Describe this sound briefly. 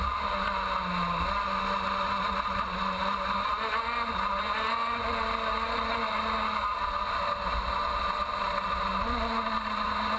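A KZ2 shifter kart's 125cc two-stroke engine at racing speed, recorded on board and loud throughout. Its note drops and climbs back up several times as the driver works the throttle and gears through the corners.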